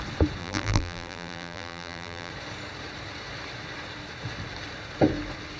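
Steady rain falling in a thunderstorm, with a handful of sharp taps from heavy drops close by: a few about half a second in, and the loudest about five seconds in.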